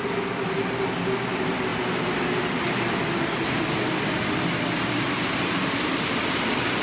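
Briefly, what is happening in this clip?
CAF rubber-tyred metro train pulling into the station and slowing to a stop.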